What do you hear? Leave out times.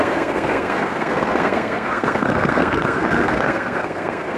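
Go-kart engine running under throttle, its pitch rising and falling with the corners and straights, heard from a camera mounted on the kart.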